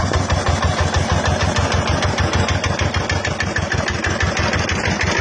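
Engine of an overloaded small farm truck running with a rapid, even pulsing beat as it pulls its load over a rough dirt track.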